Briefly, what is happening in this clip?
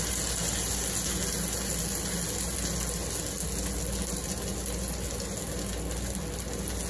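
Corn cachapa batter sizzling in hot oil in a nonstick frying pan.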